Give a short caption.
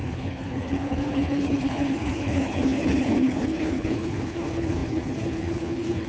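Sydney Trains Waratah double-deck electric train moving along the platform.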